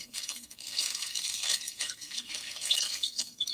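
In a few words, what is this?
jewelry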